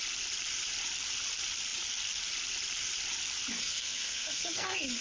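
Steady hiss of a bathroom faucet running water into the sink, a tap that its shut-off valve is not stopping.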